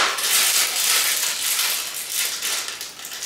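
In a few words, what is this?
plastic bag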